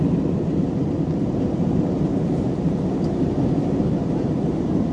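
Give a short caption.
Steady jet airliner cabin noise in cruise flight: an even, unbroken rush of engines and airflow, with a faint steady hum above it.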